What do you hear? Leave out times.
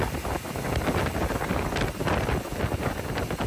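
Wind buffeting the microphone on a small motorboat under way, over the steady run of its engine and the splash of the wake.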